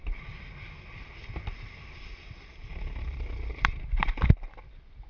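Skateboard wheels rolling over concrete pavement with a steady low rumble, then several sharp clacks about three and a half seconds in as the board is stopped, after which the rolling dies away.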